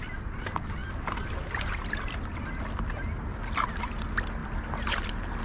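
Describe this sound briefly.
Water splashing and dripping around a paddle and paddle board, in scattered short splashes over a steady wash of water noise.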